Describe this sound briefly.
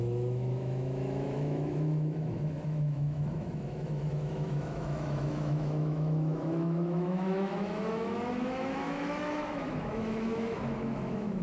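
Lamborghini Gallardo LP570's V10, exhaust valves held open by a muffler bypass, heard from inside the cabin.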